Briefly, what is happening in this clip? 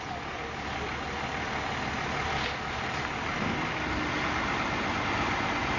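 Fire engine running steadily at the scene, a dense engine noise with a constant high whine over it, as its pump supplies a hose line.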